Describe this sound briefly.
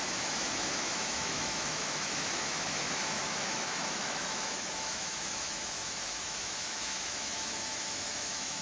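Rollover automatic car wash running, water spraying over the car in a steady hiss.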